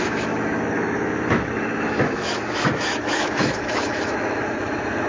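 A motor runs steadily throughout. Over it come a few quick clicks near the start, then a fast run of sharp clicks with several knocks from about two to three and a half seconds in.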